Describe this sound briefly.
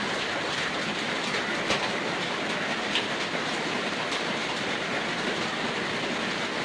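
Hail and heavy rain pelting hard surfaces: a loud, steady hiss with scattered sharp ticks of hailstones striking.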